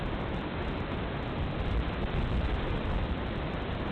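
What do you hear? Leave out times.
Steady, loud hiss of static from an analog FPV video receiver's audio channel, an even rush with no motor tone or rhythm in it.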